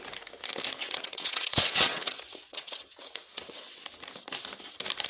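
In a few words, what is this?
packaging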